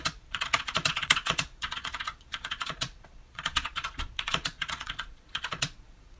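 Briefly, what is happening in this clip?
Typing on a SteelSeries Apex 7 TKL mechanical keyboard with red linear switches: rapid runs of keystroke clicks in bursts, broken by short pauses.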